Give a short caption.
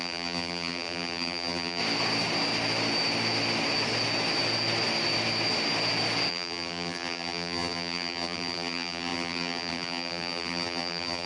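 Plastic extrusion line running.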